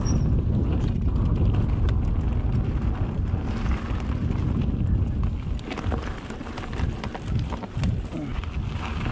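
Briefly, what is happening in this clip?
Mountain bike riding fast down a dirt forest singletrack, heard from a camera on the bike or rider: steady wind rush over the microphone with tyre roar and the rattle and knocks of the bike over roots and bumps.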